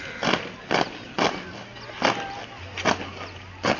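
A drill squad's boots stamping on brick paving in step while marching: seven sharp stamps, at a rough marching rhythm.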